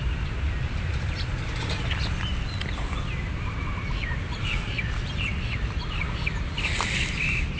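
Small birds chirping in short, scattered notes, thickest in the second half, over a steady low rumble. A brief noisy rustle comes near the end.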